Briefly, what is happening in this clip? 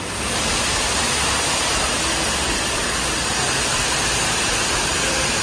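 Two quick thumps.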